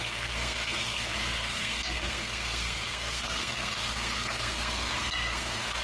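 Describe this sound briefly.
Chicken pieces sizzling steadily as they brown in an aluminum pot, browned with a little sugar, with three sharp clicks spread through it.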